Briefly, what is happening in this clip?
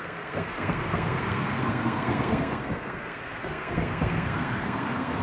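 Vehicle noise.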